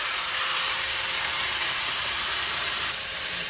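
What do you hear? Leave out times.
Cordless power tool at work on a car's brake assembly: a few short bursts and knocks.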